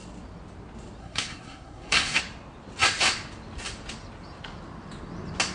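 Backyard trampoline under a child's bouncing: a series of brief sharp slaps and creaks from the mat and springs, some coming in quick pairs.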